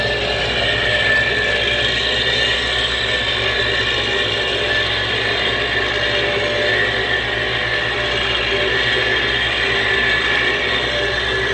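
Small Dynapac ride-on tandem road roller's diesel engine running steadily as the steel drums roll over gravel, with a constant mechanical rattle.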